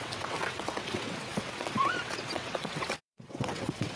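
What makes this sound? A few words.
rain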